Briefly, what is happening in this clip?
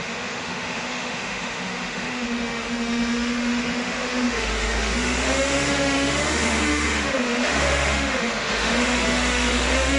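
Truck engine running under load, its pitch rising and falling, over a heavy low rumble.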